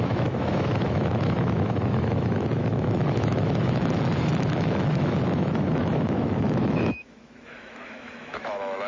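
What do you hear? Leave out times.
Steady, loud rushing noise of the command module's reentry through the atmosphere, laid over the film of the glowing window.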